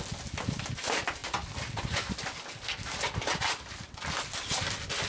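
Cardboard blind boxes being torn open and plastic bags crinkling as small vinyl figures are unwrapped: a dense, irregular run of rustles, rips and crackles.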